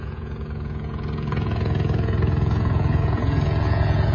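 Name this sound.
helicopter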